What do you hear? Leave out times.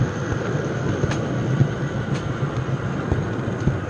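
Model train running on its track, heard from a camera car riding on the train.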